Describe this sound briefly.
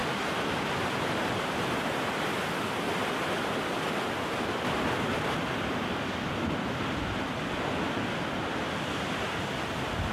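Lake Superior storm waves crashing and surging against a rocky shore: a continuous rush of surf.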